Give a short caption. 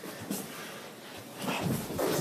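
Handling noise from the phone being picked up and moved close to the microphone.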